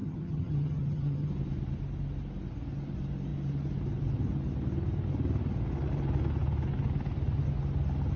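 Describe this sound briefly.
A formation of four AH-64 Apache helicopters, their rotors and twin turboshaft engines running steadily as they lift off and fly away.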